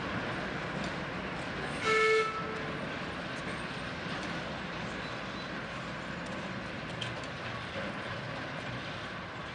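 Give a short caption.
Class 08 diesel shunter's English Electric six-cylinder engine running as the locomotive moves off, growing gradually fainter as it draws away.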